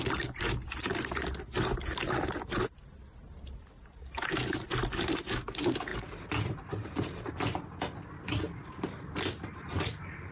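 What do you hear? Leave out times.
Hands squeezing and kneading clear slime mixed with foam beads, making wet, sticky squelching and dense crackling and popping, with short quieter pauses between handfuls.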